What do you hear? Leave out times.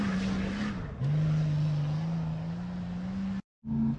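Off-road 4x4's engine held at high revs.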